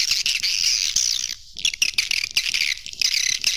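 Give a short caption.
Swiftlet caller track: dense, continuous, high-pitched twittering of many overlapping swiftlet calls. It is a lure sound played to draw swiftlets into a nesting house.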